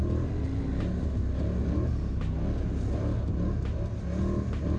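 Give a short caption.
Polaris ATV engine running and revving under throttle on a muddy trail ride, with scattered sharp knocks.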